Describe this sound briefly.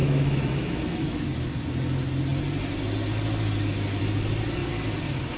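Honda CB750 Four's air-cooled inline-four engine running through its exhaust.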